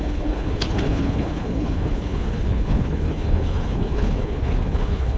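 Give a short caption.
Bicycle riding over wet paving: steady wind rumble on the bike-mounted microphone and tyre noise on the wet surface, with a few sharp knocks and rattles as the bike goes over bumps.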